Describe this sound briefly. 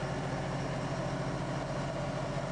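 Diesel engine of a 1979 Bantam C-366 excavator idling steadily, a constant low hum with no change in speed.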